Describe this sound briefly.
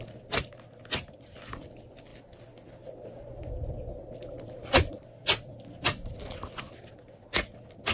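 Glossy slime being stretched, folded and pressed by hand, giving sharp sticky pops and clicks at irregular intervals, several in quick clusters.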